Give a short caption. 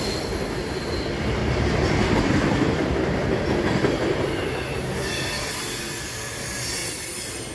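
Freight train passing close by: a steady heavy rumble of rolling cars, with high-pitched wheel squeal rising and fading several times.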